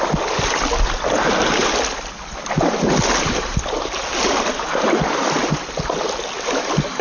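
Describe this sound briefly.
Water sloshing and splashing close to the microphone, uneven and on and off, with scattered knocks and swishes.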